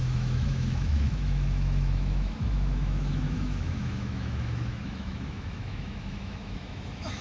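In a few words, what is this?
vehicle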